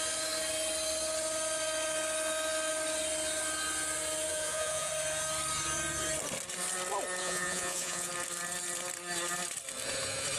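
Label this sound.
RC helicopter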